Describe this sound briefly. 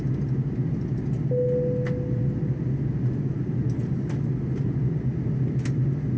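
Steady low cabin noise of an Airbus A330-900neo in flight, heard at a window seat: the Rolls-Royce Trent 7000 engines and the airflow.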